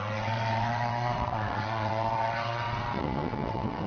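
An engine running steadily at a constant pitch. After about three seconds it turns rougher and noisier.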